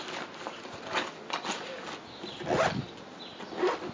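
Zipper on a small nylon backpack (Mil-Tec assault pack) being pulled shut in several short strokes, the loudest about three seconds in.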